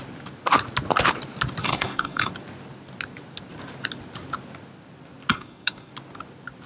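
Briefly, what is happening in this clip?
Computer keyboard typing in irregular runs of sharp keystroke clicks with short pauses between them.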